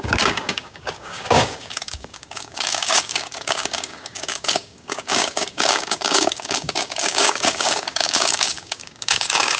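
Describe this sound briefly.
Crinkling and tearing of trading-card packaging: a cardboard hanger box being opened and the clear plastic bag of cards inside pulled open.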